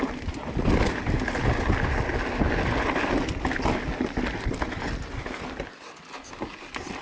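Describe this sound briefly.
Mountain bike riding over a rocky trail.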